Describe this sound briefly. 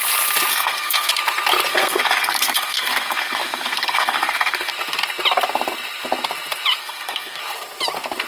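Irregular clicks and light rustling from containers and small items being handled at a workbench while epoxy is got ready.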